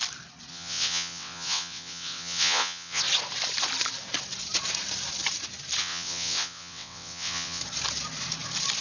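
Sand-cement chunks crumbled by hand into a basin of water: dense gritty crackling and crunching as the lumps break apart, with splashing and sloshing as the pieces drop into the water.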